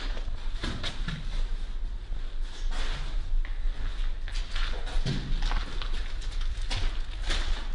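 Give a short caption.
Footsteps on a debris-strewn floor: irregular steps, scuffs and crunches. Under them runs a steady low rumble from a handheld camera being carried.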